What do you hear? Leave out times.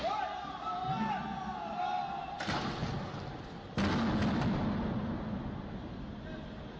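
Voices over a noisy background.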